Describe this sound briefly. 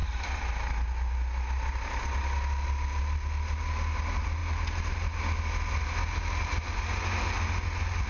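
Go-kart driven around an indoor track, heard from a camera mounted on the kart: a loud, continuous low rumble with a thin whine that rises and falls with the kart's speed through the corners.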